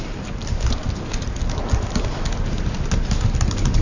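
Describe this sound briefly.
Computer keyboard typing: quick, irregular key clicks.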